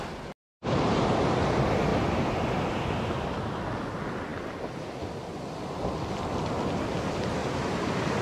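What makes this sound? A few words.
ocean waves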